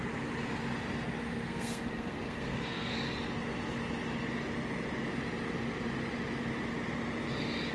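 Steady diesel drone from a nearby semi truck: a constant low hum over a rumbling noise bed. Two faint, short high chirps come through it.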